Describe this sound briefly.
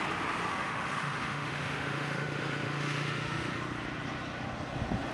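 Trucks and buses passing one after another on a concrete highway, engine and tyre noise swelling as each approaches and fading as it goes.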